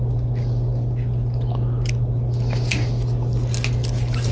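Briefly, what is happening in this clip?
Wire cutter-strippers snipping and stripping the insulation off the ends of 14-2 copper wire.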